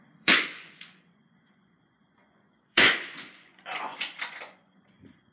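Two .22 LR rifle shots about two and a half seconds apart, each a single sharp crack, the first about half a second in. After the second shot come several quicker, fainter clicks and knocks.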